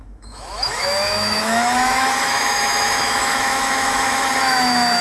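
Hand-held electric drill motor starting up about half a second in, whining up to speed and then running steadily while it spins a small round LED circuit board fixed in its chuck; the pitch sags slightly near the end.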